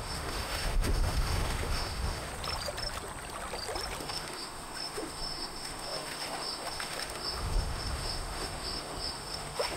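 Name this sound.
water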